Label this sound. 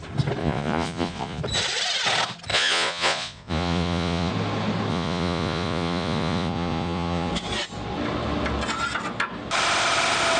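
power tools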